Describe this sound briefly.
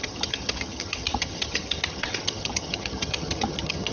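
A ball of ground meat for hamburg steak being slapped from one gloved palm to the other to knock the air out of the patty.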